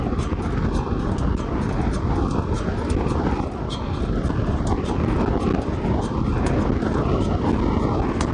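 A steady low rumble, with faint, irregular metallic clicks from a hand-held saw set bending band saw blade teeth one after another.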